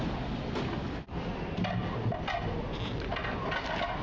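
Coffee-shop counter clatter: an irregular run of sharp knocks and clinks from cups and equipment.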